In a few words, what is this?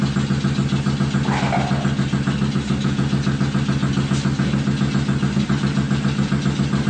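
motorcycle engine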